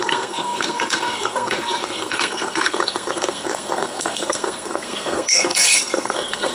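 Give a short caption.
Metal spoon stirring a latte in a tall ceramic mug, clinking and scraping against the inside in many small, quick clicks.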